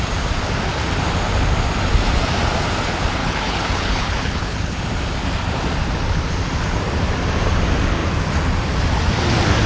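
Small surf breaking and washing up the beach in a steady hiss, with wind rumbling on the microphone.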